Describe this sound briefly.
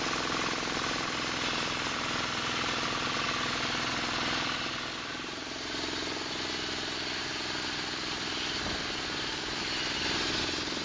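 Large vertical band saw running and sawing acacia logs, a loud, steady machine noise.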